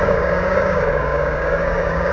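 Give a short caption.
Blade 350 QX quadcopter's electric motors and propellers whirring loudly and close, heard from the GoPro it carries.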